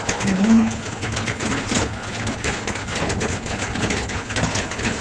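Soft thuds of bare feet stepping on an exercise mat. About half a second in there is a short, low, rising call or grunt.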